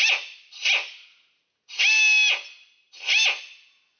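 Pneumatic air drill driving a right-angle tight-fit drill attachment, run in four short trigger bursts of whine and air hiss, the third held for about half a second. The drill is set in reverse, so the bit does not cut.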